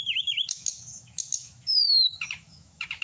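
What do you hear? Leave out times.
Caged hill blue flycatcher (tledekan gunung) singing continuously: rapid, varied high whistled phrases that rise and fall, separated by short pauses.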